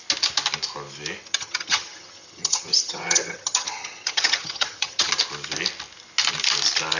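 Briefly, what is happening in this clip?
Computer keyboard typing: quick, irregular bursts of key clicks with short pauses between them.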